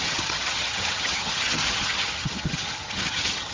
heiligenhaus - zehnthofweg - motorsäge - heiligenhaus, zehnthofweg, geäst ziehen
wegschleppen von geäst nach dem fällen eines baumes - sturmschadenbeseitigung im frühjahr 07
project: :resonanzen - neanderland - soundmap nrw: social ambiences/ listen to the people - in & outdoor nearfield recordings, listen to the people